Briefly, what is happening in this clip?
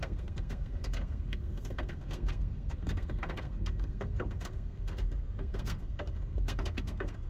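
Steady low rumble of a car in slow traffic, heard from inside the cabin, with raindrops tapping irregularly and densely on the roof and windscreen.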